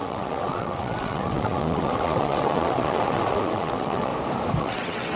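Wave pool in action: a loud, steady rush of churning, splashing water, with faint shouts of children in it.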